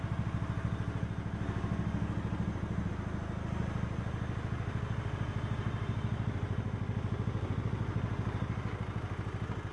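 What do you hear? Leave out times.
Husqvarna YTH1746 hydrostatic lawn tractor engine running steadily at idle.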